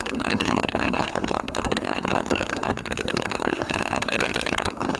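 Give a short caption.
Bicycle rolling over rough asphalt, picked up through a bike-mounted camera: a dense, continuous rattling crackle from road vibration.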